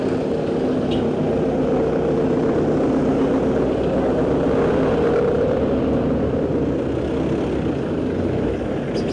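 Steady engine noise of slow, close street traffic, with jeepneys and a bus running alongside.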